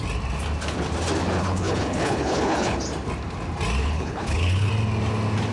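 Heavy excavator diesel engines running under the load of a cable recovery, a low steady drone that steps up in pitch about three and a half seconds in, with a rushing noise over it.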